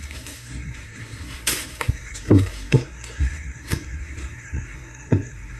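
Husks being pulled off a steamed ear of corn by hand and the cob laid on a plastic cutting board: faint rustling with several short, light knocks.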